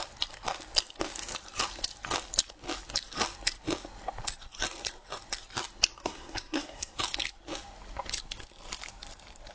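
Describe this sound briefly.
Ice coated in matcha powder being bitten and chewed close to the microphone: a dense, continuous run of crisp crunches and crackles.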